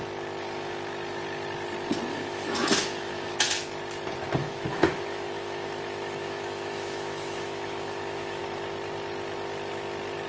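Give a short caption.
Aquarium pump humming steadily, a buzz with many even overtones. A few short knocks and taps break in.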